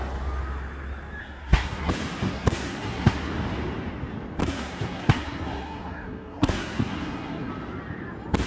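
Aerial firework shells bursting overhead: about ten sharp bangs, often in quick pairs, a second or two apart.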